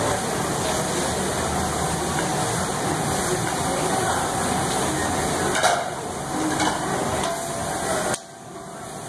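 Noodles, vegetables and meat sizzling on a large round Mongolian barbecue griddle while long cooking sticks tap and scrape against the hot surface. The sizzle drops away sharply about eight and a half seconds in, then builds up again.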